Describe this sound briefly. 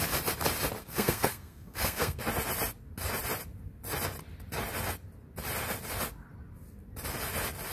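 A strobe tablet (Blitztablette) burning on concrete.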